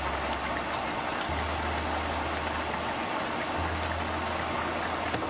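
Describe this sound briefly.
Beetroot curry at a rolling boil in an open pot: a steady bubbling with small scattered pops.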